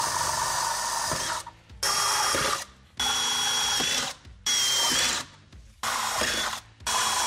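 Cordless drill with a 3/16-inch bit boring six holes through a van door's sheet metal: six short, loud bursts of drilling, each stopping abruptly, some with a steady high whine.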